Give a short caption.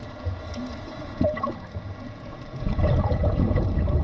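Scuba diver's breathing on a regulator, heard underwater.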